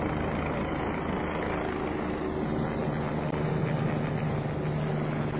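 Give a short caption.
Eurocopter EC145 helicopter hovering just overhead, its rotor and turbine running loud and steady.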